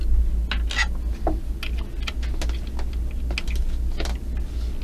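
Irregular light clicks and scrapes of a small screwdriver and fingers working the screws of a Juki TL-2010Q sewing machine's metal needle plate to loosen it for removal.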